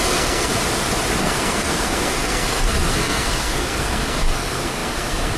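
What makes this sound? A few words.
wind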